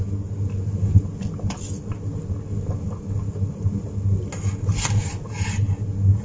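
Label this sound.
spoon and pot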